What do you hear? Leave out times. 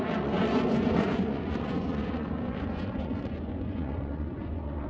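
Fighter jet engine noise from a jet flying overhead, a continuous rushing roar whose tone sweeps slowly up and down as the aircraft passes.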